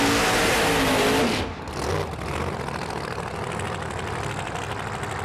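A drag-racing car's engine running steadily and fairly faint, stopping abruptly about one and a half seconds in and leaving a quieter, even background noise.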